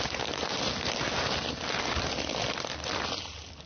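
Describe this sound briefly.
Plastic compost bag crinkling and rustling as it is handled and emptied, with compost spilling out onto the soil.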